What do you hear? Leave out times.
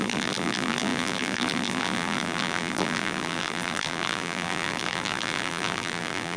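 HO scale model freight train of hopper cars rolling past, its wheels making quick irregular clicks on the track over a faint steady motor hum.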